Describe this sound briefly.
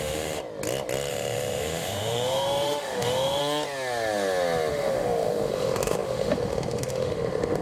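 Two-stroke petrol chainsaw running throughout.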